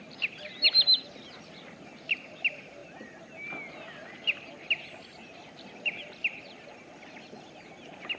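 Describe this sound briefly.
Wild birds chirping and whistling.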